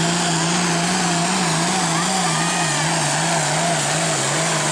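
International 1486 tractor's turbocharged diesel engine running flat out under heavy load while pulling a weight-transfer sled. It is a loud, steady engine note that wavers slightly up and down in pitch.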